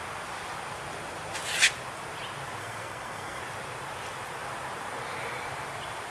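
Steady outdoor hiss with a low hum, broken by one short, sharp crunch about two seconds in and a fainter click near the end.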